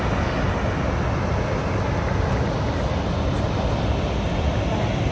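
Steady rushing of a large waterfall's cascade, an even noise heavy in the lows that does not change.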